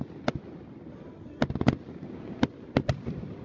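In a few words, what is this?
fireworks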